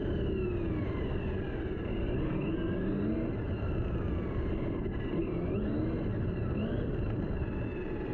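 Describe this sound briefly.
Brushless electric motor and drivetrain of a Team Corally Kronos XP 6S RC monster truck whining, its pitch sweeping up and down again and again with the throttle, over the rush of wind and tyres heard from a camera mounted on the truck.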